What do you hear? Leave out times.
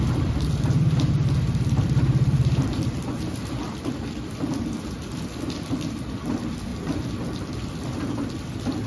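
Steady rain falling on a wet street, with scattered drips.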